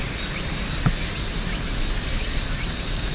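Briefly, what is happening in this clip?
Steady outdoor ambience: an even high hiss with faint scattered ticks, and no bird call standing out.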